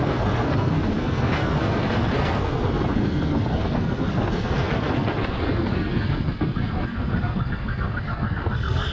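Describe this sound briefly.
Heavy wind buffeting the microphone of a police motorcycle riding at speed, with its engine running underneath.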